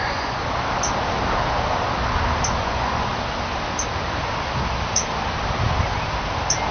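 Rustling and handling noise in the open air, with a short high chirp repeated about every second and a half.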